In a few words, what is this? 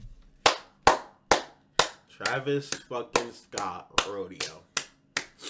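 hand clapping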